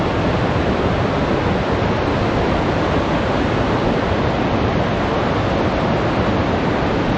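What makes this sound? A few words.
river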